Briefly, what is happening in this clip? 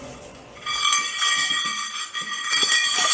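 Metallic clinking and ringing.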